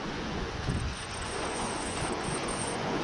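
Strong wind buffeting the microphone, a steady low rumble, with surf washing behind it.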